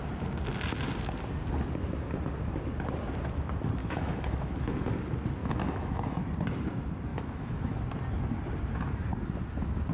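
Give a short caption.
Fireworks and firecrackers going off continuously, many overlapping pops and bangs at irregular intervals over a steady low background din.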